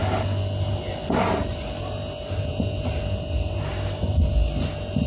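Hands rubbing and crumbling a semolina harcha dough in a glass bowl: soft rustling with a sharper knock about a second in and a few lighter knocks later, over a steady low electrical hum.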